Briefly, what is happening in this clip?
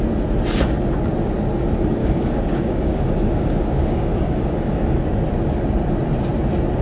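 Steady low cabin noise inside an Airbus A350-900 airliner in flight: jet engine and airflow noise heard through the fuselage.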